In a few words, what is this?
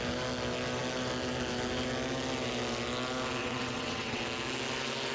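hoverbike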